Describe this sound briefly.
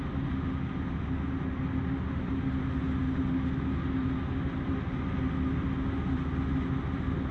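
John Deere 9800i self-propelled forage harvester chopping maize, its engine and chopper running under load in a steady heavy drone.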